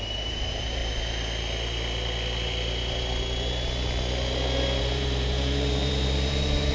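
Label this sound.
RC helicopter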